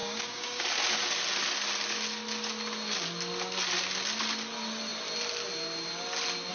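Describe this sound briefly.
Upright vacuum cleaner running on carpet, its motor note rising and falling with each push and pull stroke. Short bursts of crackling and rattling come as lint and small crunchy debris are sucked up.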